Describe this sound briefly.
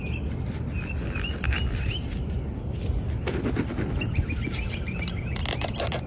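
Birds chirping in the background.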